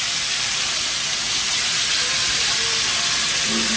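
Smash-burger patties frying on the stovetop with a steady sizzle.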